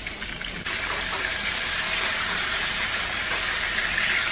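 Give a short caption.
Red mullet pan-frying in hot oil: a steady sizzle that slowly grows louder.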